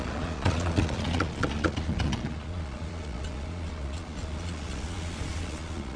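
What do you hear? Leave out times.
Caterpillar long-reach demolition excavator tearing into a wooden building.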